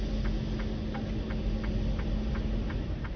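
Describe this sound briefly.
Semi-truck's diesel engine running at low speed with a steady low rumble, heard from inside the cab as the truck rolls along.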